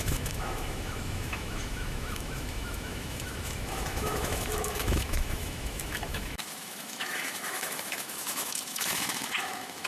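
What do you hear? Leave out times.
Wild birds calling repeatedly, with short calls and thin high chirps, and scattered sharp taps.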